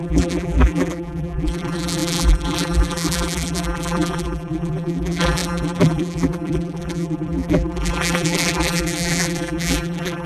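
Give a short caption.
Plastic bag being crinkled and handled in three long bursts, with a few sharp knocks in between.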